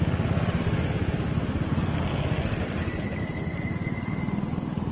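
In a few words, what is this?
engine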